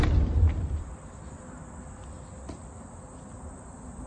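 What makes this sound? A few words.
road noise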